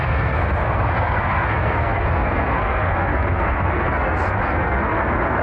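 Boeing 777-300ER's two GE90 jet engines running loud and steady as the airliner rolls out along the runway just after touchdown, an even rushing noise over a low rumble.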